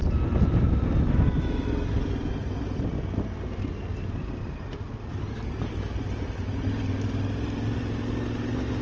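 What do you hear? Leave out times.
Adventure motorcycle engine running on the move, its note rising and falling gently with the throttle.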